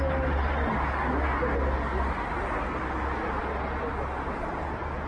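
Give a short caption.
Steady city street traffic rumble.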